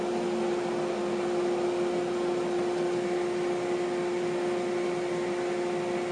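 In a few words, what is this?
bandsaw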